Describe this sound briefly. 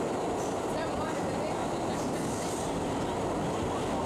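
Interior of a 1985 R62A New York subway car running at speed through a tunnel: a steady, loud rumble and rush from the wheels on the rails, with short high-pitched wheel squeals at irregular intervals.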